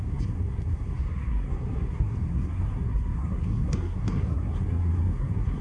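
Steady low outdoor rumble with a few faint, sharp ticks.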